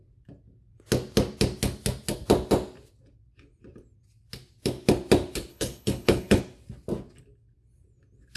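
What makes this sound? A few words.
hammer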